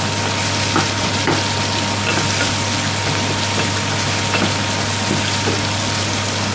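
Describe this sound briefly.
Diced onions sizzling steadily in ghee in an aluminium pan, with a wooden spoon knocking against the pan now and then as they are stirred.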